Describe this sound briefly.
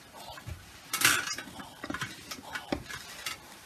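A household iron pushed back and forth over cotton fabric on an ironing board.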